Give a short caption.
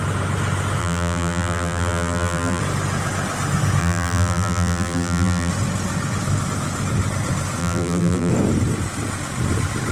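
New Holland TM140 tractor's six-cylinder diesel engine idling steadily.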